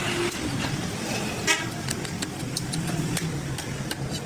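Steady street traffic noise, with one sharp knock about one and a half seconds in and a string of light clicks after it, as a large curved fish-cutting blade works against a wooden chopping block.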